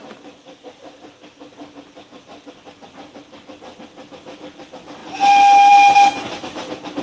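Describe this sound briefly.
Narrow-gauge Bagnall steam tank locomotive hauling a passenger train.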